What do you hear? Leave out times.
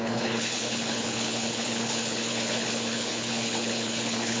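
Stick-welding arc crackling and hissing as a 1/8-inch 7018 electrode runs an outside corner weld on quarter-inch steel plate at about 105 to 108 amps.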